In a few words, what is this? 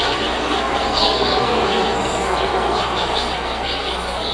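birds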